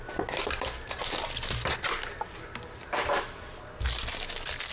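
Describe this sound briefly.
Plastic wrap and a foil pack from a 2023 Panini Prizm football card box being cut, torn open and crinkled by hand: a run of short rips and crinkles.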